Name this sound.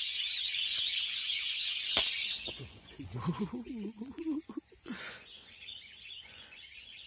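bird flock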